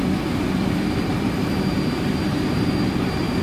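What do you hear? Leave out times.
Steady whooshing drone of equipment cooling fans with a low hum and a thin high-pitched whine, running evenly without change.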